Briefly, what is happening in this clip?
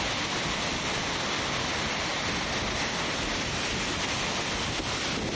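Heavy storm surf on Lake Superior, large waves breaking against a rocky shore in a steady, loud wash, with wind buffeting the microphone.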